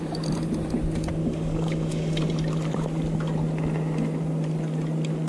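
Steady low motor hum from a boat engine, with water lapping and sloshing against a small aluminium boat's hull and scattered light clicks of fishing tackle.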